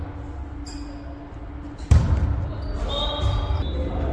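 A volleyball bouncing once on the hardwood gym floor about two seconds in, with the echo of a large hall, amid players' voices and brief high squeaks.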